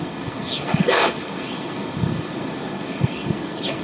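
Bernese Mountain Dog giving one short, sharp breathy huff about a second in, just after a couple of faint clicks.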